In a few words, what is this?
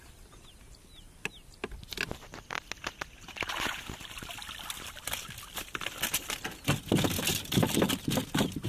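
water splashing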